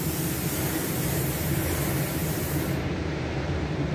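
Sunscreen spray bottle spraying a fine mist onto skin: one continuous hiss that cuts off about three seconds in, over a steady low rumble.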